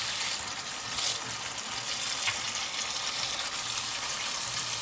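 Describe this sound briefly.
Kitchen tap running steadily into a stainless steel sink, splashing over grape leaves being rinsed by hand in a plastic colander. A few light knocks.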